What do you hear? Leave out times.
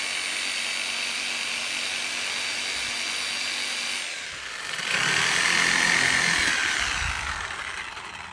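Corded Porter-Cable reciprocating saw with a Diablo 12-inch carbide pruning blade cutting through roots of a decaying tree stump at the dirt line: the motor runs in long stretches with a high whine that dips and recovers as the blade binds.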